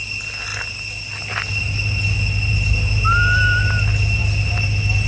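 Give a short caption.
Outdoor ambience with a steady high-pitched insect-like drone over a low rumble, and a few faint clicks.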